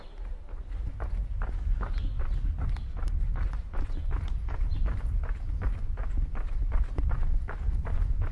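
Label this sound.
footsteps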